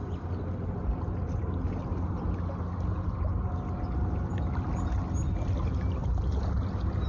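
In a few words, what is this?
lapping water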